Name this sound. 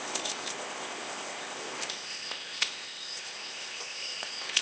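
stream and rain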